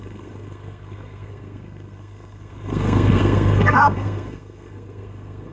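Steady low hum and hiss of an old film soundtrack, broken about two and a half seconds in by a short voice sound lasting under two seconds, with a sharp click near its end as the loudest moment.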